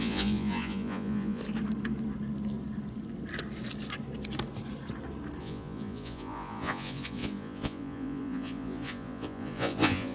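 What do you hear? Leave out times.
Close-up handling of small flexible polyurethane castings being pried and peeled out of a small casting mold and their thin flash torn off: a string of small clicks, crackles and scrapes.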